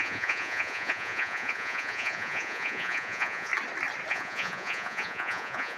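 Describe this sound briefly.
Audience applauding.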